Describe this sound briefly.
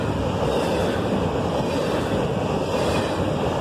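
Double-stack intermodal freight train passing at speed: a steady rumble and rattle of steel wheels on the rails and the well cars, with a regular clicking from the wheels.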